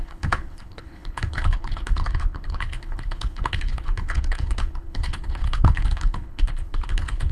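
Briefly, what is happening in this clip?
Typing on a computer keyboard.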